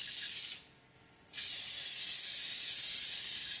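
Aerosol can of non-stick cooking spray hissing in two bursts as it greases silicone cupcake cases: a short spray at the start, then a longer one of about two seconds from about one and a half seconds in.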